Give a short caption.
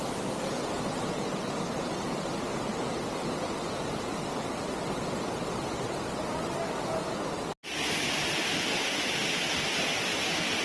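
Steady rushing of a waterfall falling into a pool.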